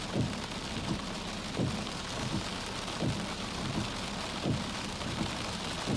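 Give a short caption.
Steady rain falling.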